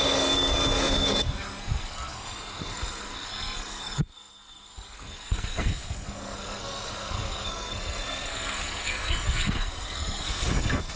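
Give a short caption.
Magtron magnetic-base drill running steadily as it drills steel plate, with a constant high whine and screech.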